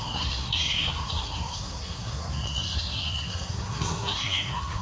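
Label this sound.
bird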